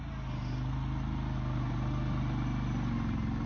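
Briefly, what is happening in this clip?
An engine running steadily, its pitch wavering slightly.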